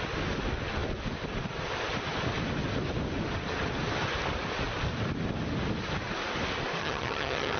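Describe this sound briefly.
Steady rush of spring water flowing past.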